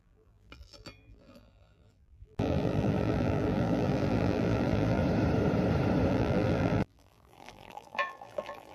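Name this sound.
sharpening stone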